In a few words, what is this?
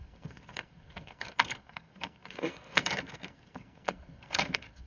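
plastic toy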